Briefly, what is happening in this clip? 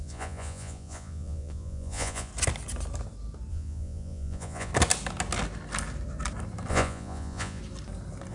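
Stiff clear plastic blister packaging handled and pried open by hand, with irregular crackles and clicks and a few sharper snaps, over a steady low hum.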